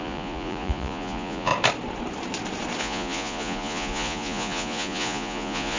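Plastic courier mailer bag being cut with scissors and pulled open: faint rustling of the plastic with a few sharp clicks, most of them between a half and three and a half seconds in.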